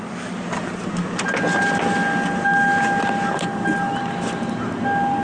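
A few sharp clicks of switches or buttons inside a car's cabin, then a thin steady electric motor whine with a faint fan-like hiss. The whine drops out briefly a couple of times and stops just before the end.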